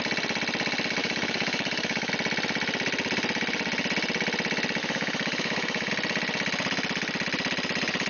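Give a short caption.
Wheel Horse garden tractor's small engine running steadily under way, a constant even drone with no breaks.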